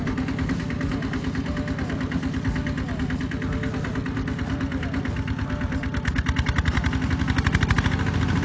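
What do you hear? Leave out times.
Two-wheel walking tractor's single-cylinder diesel engine running steadily under load while its front blade pushes soil.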